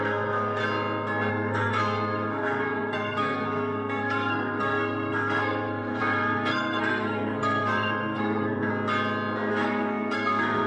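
Solemn full peal of five fixed church bells cast by Prospero Barigozzi in 1928, rung by swinging the clappers by hand. Rapid, overlapping strikes, about three a second, ring over the steady hum of the largest bells.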